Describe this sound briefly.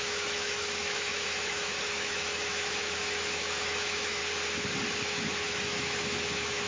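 Skid steer engine running while its hydraulic rotary gutter broom sweeps, a loud, steady noise.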